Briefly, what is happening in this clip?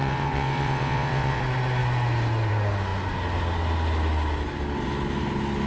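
Tuned 50cc two-stroke moped engine with a Polini cylinder and BOOST cylinder head, ridden hard.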